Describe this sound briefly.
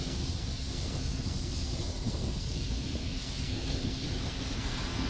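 John Deere 7720 Titan II combine running under load while unloading, its six-cylinder turbocharged diesel giving a steady low rumble.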